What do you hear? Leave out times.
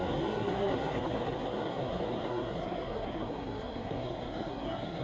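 Ocean surf breaking and washing over shoreline rocks.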